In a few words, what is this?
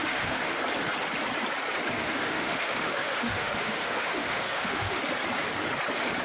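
stream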